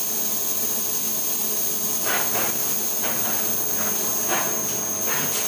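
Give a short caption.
Screen printing machine running under a steady high-pitched whine and hum, with scattered clicks and knocks from the print-head carriage and from handling.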